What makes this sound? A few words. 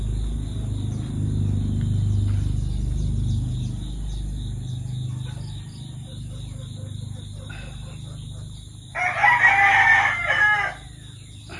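rooster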